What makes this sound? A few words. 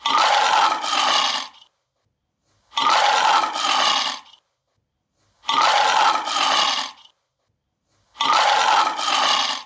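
lion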